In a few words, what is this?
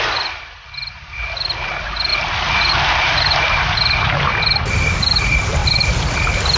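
cricket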